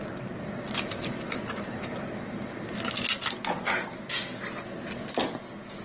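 Short wet clicks and crackles as a lionfish's gills are torn and cut out by hand with a knife, in a few clusters, the sharpest about five seconds in.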